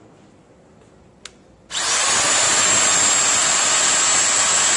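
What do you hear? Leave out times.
Hanpu electric torque wrench with an L-shaped reaction arm tightening a hex bolt.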